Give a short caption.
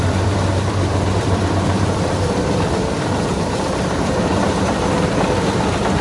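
Kubota combine harvester's diesel engine running steadily with a low hum under load, its header and threshing gear working as it cuts lodged, waterlogged rice.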